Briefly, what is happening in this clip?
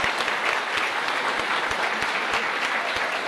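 Audience applauding steadily, many hands clapping in a hall.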